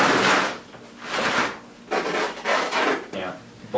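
Wooden canvas stretcher frame scraping and sliding across a concrete floor as it is shifted and lifted, with one long scrape at the start and several shorter scrapes after.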